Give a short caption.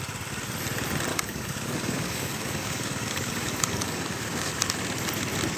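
Small motorcycle engine running steadily while riding over a rough, rutted dirt road, with scattered rattles and clicks from the bumps.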